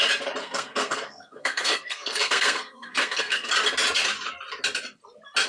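Metal kitchen utensils and cookware clinking and scraping in several short bursts of clatter.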